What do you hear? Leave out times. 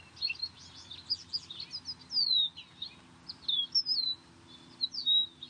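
Small songbirds chirping and singing almost without pause: quick runs of short high chirps and trills, with sharp downward-sweeping notes in between.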